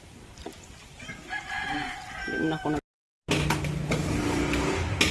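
A rooster crowing once, about a second in, lasting around a second. After a brief dropout, a steady low hum follows.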